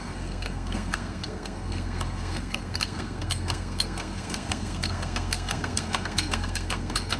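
Sharp, irregular metallic ticks and clicks as a hydraulic shop press loads a Subaru 4EAT top gear to press its bearing off, coming faster and louder over the seconds. A steady low hum runs underneath.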